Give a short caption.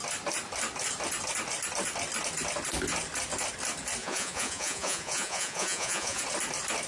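Rapid, even mechanical ticking.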